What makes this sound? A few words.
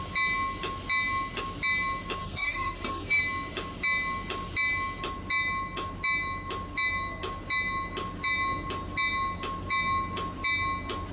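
bell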